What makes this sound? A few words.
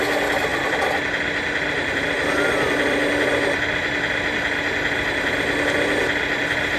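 reversing alarm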